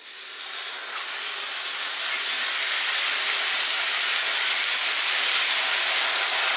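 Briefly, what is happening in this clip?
Chocolate sauce sizzling and bubbling on a preheated cast-iron sizzler plate.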